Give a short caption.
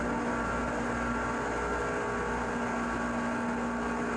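Seibu 10000 series electric train running at a steady speed, heard from inside a passenger car: a steady motor and gear hum with several held tones over the rumble of wheels on rails.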